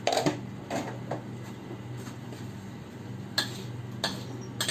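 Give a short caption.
A metal spatula and spoon clinking and scraping against a wok while stirring shrimp, in about a dozen scattered knocks, some in quick clusters, over a steady low hum.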